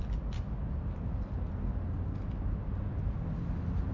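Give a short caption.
Outdoor city ambience: a steady low rumble of road traffic.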